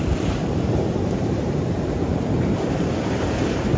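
Sea surf washing over a rocky shoreline, with wind buffeting the microphone: a steady, even rush of noise.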